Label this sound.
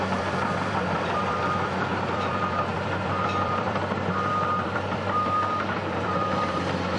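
backup alarm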